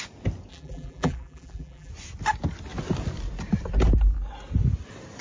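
Footsteps and scattered knocks of handling, with one heavy low thump a little over three and a half seconds in and a smaller one about a second later.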